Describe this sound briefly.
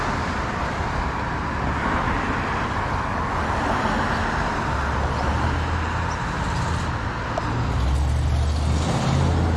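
Road traffic: cars going by, the noise swelling and fading as they pass.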